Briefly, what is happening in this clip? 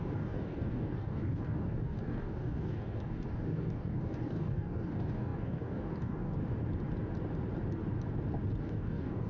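Car driving along: a steady low rumble of engine and tyre noise.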